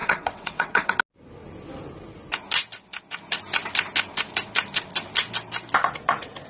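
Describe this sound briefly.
Kitchen knife chopping on a wooden cutting board.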